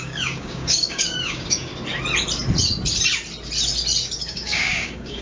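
Many small cage birds chirping and calling at once, short high rising and falling calls overlapping one another, over a steady low hum.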